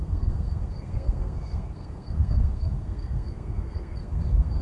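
A gusty low rumble of wind buffeting the microphone, with the strongest gusts about halfway through and near the end. Over it, an insect chirps steadily, a short high note about four times a second.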